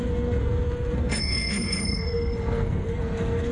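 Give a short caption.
Trike riding on a paved path: steady rumble of wind and tyres with a hum that drifts slightly in pitch.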